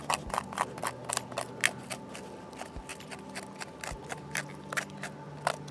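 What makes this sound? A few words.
bark scraping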